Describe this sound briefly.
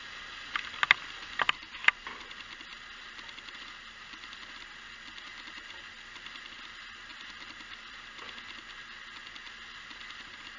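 Antique spring-wound clockwork rotisserie (tourne-broche) running: a steady whirr from its gear train as the spit and grill basket turn.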